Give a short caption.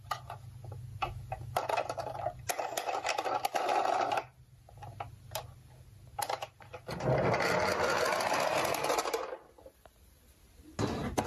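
Hard plastic toy police cars being handled and knocking against each other in a cardboard box.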